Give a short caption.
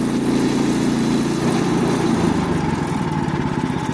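Frontier OS23 portable bandsaw mill's petrol engine running steadily while the band blade is pushed through an ironbark log.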